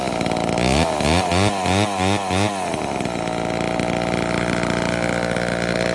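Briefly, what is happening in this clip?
Vintage Homelite two-stroke chainsaw with a 28-inch bar being revved with no load: repeated throttle blips that rise and fall in pitch.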